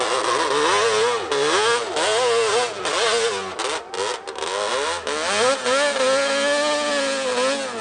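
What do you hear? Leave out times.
Hill-climb motorcycle engines revving hard, the pitch rising and falling again and again as the throttle is worked.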